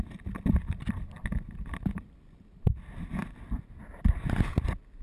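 Handling noise of a GoPro camera being moved and repositioned on its mount: irregular knocks and rubbing, with one sharp loud click about three seconds in. It stops shortly before the end.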